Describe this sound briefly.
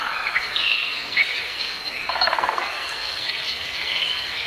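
Birds chirping in short bursts over a steady high-pitched background hiss.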